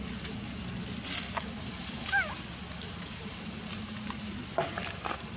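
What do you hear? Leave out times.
Scattered small crackles and clicks of dry leaves and grass as young macaques move and groom in leaf litter, over a steady high hiss.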